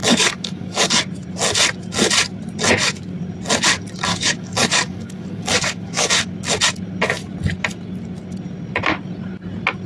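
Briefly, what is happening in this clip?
Kitchen knife chopping green onions on a hard, plastic-covered countertop.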